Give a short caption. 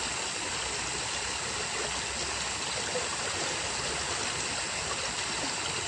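Steady rush and splash of water spilling from a small channel over a bank into a pond.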